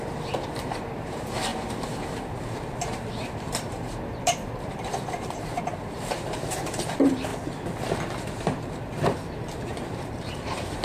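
Handling noises of unpacking: plastic wrapping rustling and a few scattered light knocks and clicks as the new outboard's tiller handle and its cables are unwrapped and turned over, the sharpest knock a little past halfway.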